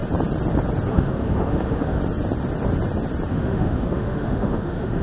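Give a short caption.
A passenger train running steadily along the track, heard from an open window, with wind buffeting the microphone throughout.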